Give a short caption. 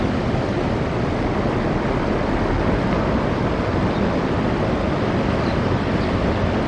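Steady wind and surf noise on an outdoor camera microphone.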